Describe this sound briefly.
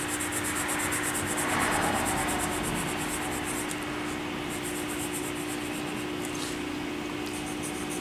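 Colored pencil stroking and rubbing on paper in soft scratchy shading strokes, over a steady low hum.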